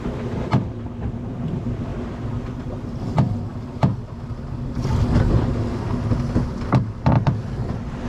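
Sailboat under way in rough seas, heard from inside the cabin: a steady rush of wind and water over a low steady hum, with sharp knocks every second or few. The rush swells around five seconds in and again near the end.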